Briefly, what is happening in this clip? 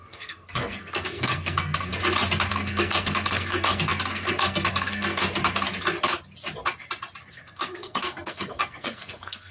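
Industrial walking-foot sewing machine stitching a leather strap: rapid needle-and-feed clatter over a steady motor hum. Two runs of stitching.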